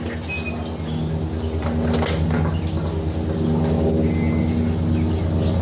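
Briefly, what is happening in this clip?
A low, steady motor hum, slowly growing louder.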